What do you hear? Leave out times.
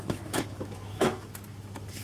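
Plastic wheel-well splash liner being worked loose by hand: irregular clicks, knocks and scraping of plastic as the liner and its clips are handled and pulled away from the wheel arch.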